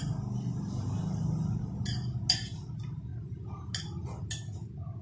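Metal spoon clinking against ceramic and stainless steel bowls as liquid agar jelly is spooned from one bowl into a pan: several sharp separate clinks over a steady low hum.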